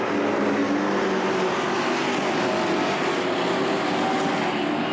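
Engines of several dirt-track race trucks running around the oval: a steady, loud engine drone with no break.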